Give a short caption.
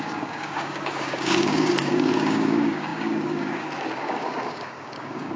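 Off-road buggy's engine revving and easing off as it is driven around on dirt, with two louder surges.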